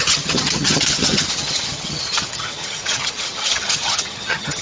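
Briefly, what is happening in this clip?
Dry leaves and twigs crackling and rustling underfoot as a black Labrador-type dog trots about carrying a long stick through leaf litter, with irregular crunching clicks.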